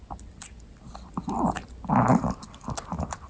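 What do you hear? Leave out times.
Pomeranian eating wet dog food from a plate: quiet, intermittent wet chewing and licking smacks, with a few louder ones scattered through.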